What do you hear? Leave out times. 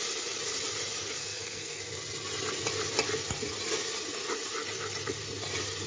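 Tomato purée sizzling in hot masala fried in mustard oil in an aluminium pressure cooker while a spoon stirs it.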